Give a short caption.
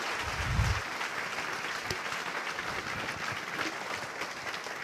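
Congregation applauding: many people clapping in a large hall, a steady, dense patter of claps.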